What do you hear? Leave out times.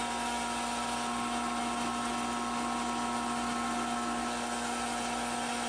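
Early-1980s Hamilton Beach hot air popcorn popper running: its fan motor gives a steady whir with a hum and an airy hiss as it blows popped corn out of the chute.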